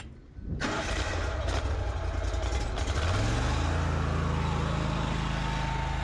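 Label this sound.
jetter engine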